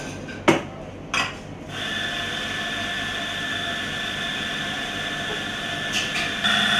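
Three sharp knocks, then an espresso grinder runs with a steady whine for about five and a half seconds, grinding coffee into a portafilter, and cuts off just before the end.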